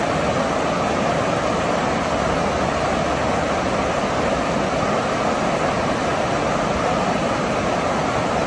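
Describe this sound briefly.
River rapids rushing over rocks: a steady, unbroken rush of whitewater.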